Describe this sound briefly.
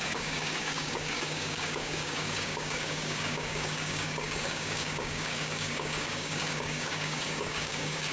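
Envelope-making machine running: a dense, rapid mechanical clatter from its folding and feeding mechanism over the steady low hum of its drive, going on without a break.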